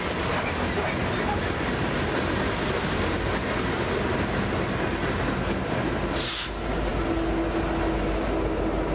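Loaded coal hopper cars and the rear distributed-power diesel locomotive of a freight train rolling past, steel wheels running and clattering on the rail. There is a brief high hiss about two-thirds of the way through, and then a steady low hum from the departing locomotive.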